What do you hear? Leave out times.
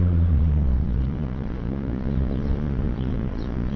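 Car driving through city traffic: a steady low rumble of engine and road noise.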